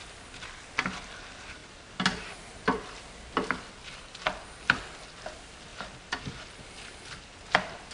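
A slotted spatula stirring rice, chicken and sausage paella in a hot skillet, over a faint sizzle. Its irregular knocks and scrapes against the pan come about one or two a second, loudest right at the start and near the end. The rice is getting tight in the pan.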